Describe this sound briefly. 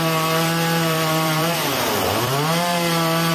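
Two-stroke chainsaw at full throttle cutting through a large log.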